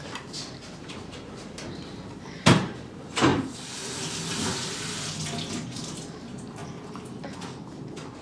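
Two sharp knocks a little under a second apart, then a kitchen tap running into the sink for about two seconds.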